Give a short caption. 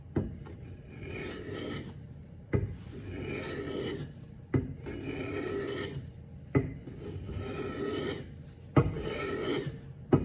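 Small hand plane taking repeated strokes along a glued-up wooden blank: each pass opens with a sharp click as the blade bites and runs on as a short rasping swish of a shaving being cut.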